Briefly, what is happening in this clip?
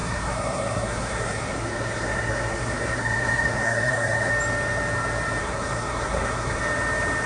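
A 2019 Dynapac SD2500CS crawler asphalt paver travelling on its tracks: its diesel engine running steadily, with a steady high whine over the engine note.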